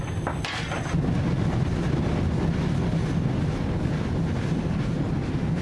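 Steam locomotive running, heard from inside its cab: a steady rumble and rattle from the moving engine, with a short scraping noise about a second in.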